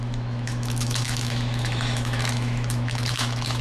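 Foil wrapper of a Pokémon card booster pack crinkling as it is handled and opened, in irregular crackly rustles, over a steady low hum.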